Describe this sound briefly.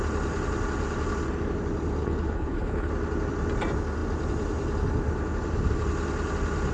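An engine idling steadily.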